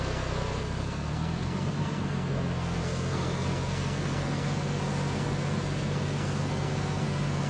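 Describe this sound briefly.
A diesel engine running steadily and close by. Part way through.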